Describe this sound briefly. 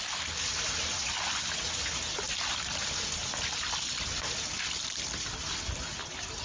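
Water poured from a bucket splashing and trickling over a large catfish lying on a wooden deck.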